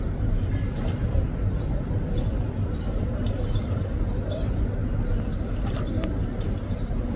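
A small bird chirping over and over in short high notes, about once or twice a second, over a steady low outdoor rumble.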